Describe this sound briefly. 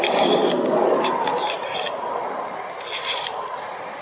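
A migrating flock of common cranes calling overhead, faint calls over a steady background noise.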